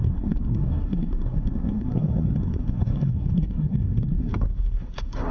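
Car driving at speed, heard from inside the cabin: a steady low rumble of engine and road noise. Near the end it gives way abruptly to a hissing wind noise on the microphone.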